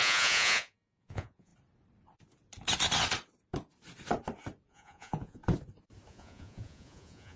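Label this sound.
power tool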